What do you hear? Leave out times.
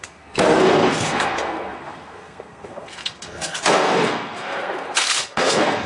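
Gunfire at a shooting range: a Maverick 88 pump-action shotgun fired several times.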